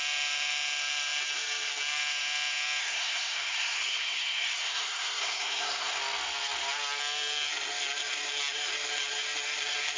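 Dremel oscillating multi-tool running at a low speed setting (setting two), its blade shaving the edge of a slider inside the speaker cabinet. It makes a steady motor whine whose pitch sags a little midway as the blade bites. It cuts off abruptly just before the end.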